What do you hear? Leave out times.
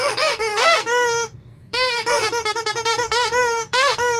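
Pup Squeakz plush bear dog toy with a double squeaker, squeezed by hand. It gives about six runs of rapid squeaks, some short and bouncing in pitch, some held as a longer steady squeak, with short pauses between runs.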